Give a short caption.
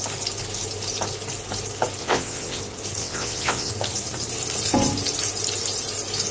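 Sliced garlic sizzling and crackling in hot oil in a stainless steel wok.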